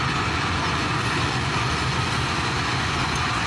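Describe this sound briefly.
Shantui DH17C2 crawler bulldozers' diesel engines running steadily under load as they push mud and dirt.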